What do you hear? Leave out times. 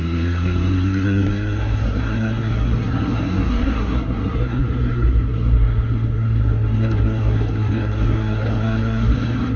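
Four-cylinder ministock race car engine running hard at racing speed, heard from inside the cockpit.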